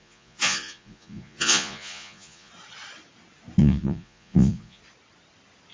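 Hands handling a crocheted doll on a wooden tabletop: a couple of brushing rustles, then two dull knocks close together, the loudest sounds.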